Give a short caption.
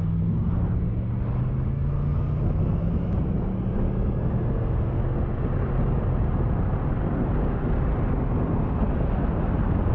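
Motorcycle engine accelerating.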